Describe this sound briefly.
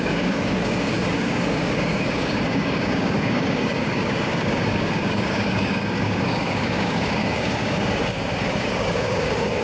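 Two Class 47 diesel locomotives, each with a Sulzer 12-cylinder twin-bank engine, working under power as they haul a train out along the platform. The sound grows steadily louder as the locomotives approach and pass close by.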